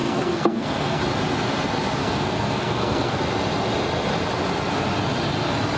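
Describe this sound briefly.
Lead battery plates being handled and trimmed with a knife.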